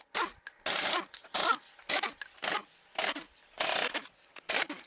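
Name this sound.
air tool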